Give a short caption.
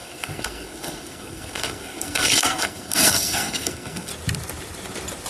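Handling noise at a lectern as a laptop and its video cable are connected: scattered clicks and knocks with some rustling.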